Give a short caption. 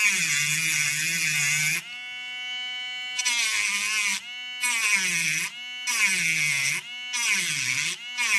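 Mini Dremel precision rotary cutter whining as its bit cuts along the edge of the metal shield on a phone motherboard, its pitch repeatedly dipping and recovering.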